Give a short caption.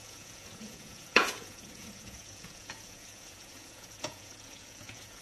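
A plastic ladle stirring pork, mushrooms and noodles in sauce in a frying pan, under a faint steady sizzle.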